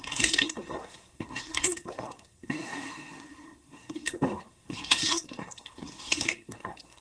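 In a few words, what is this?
gulping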